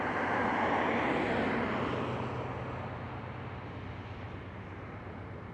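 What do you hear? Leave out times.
Freight cars of a slow uphill train rolling across a railway overpass, a steady rumble.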